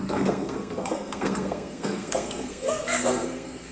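A metal spoon scraping and tapping against a non-stick frying pan, spreading tapioca flour into an even layer: a run of light, irregular clicks.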